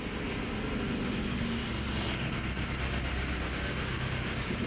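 Background ambience: a low, steady rumble like passing road traffic, with a high, evenly pulsing insect chirp throughout.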